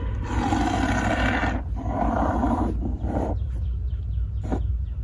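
Inverted aerosol can of American Polywater two-part duct-sealant foam spraying into a PVC pipe: two hissing blasts of about a second and a half each. A faint click follows a little later.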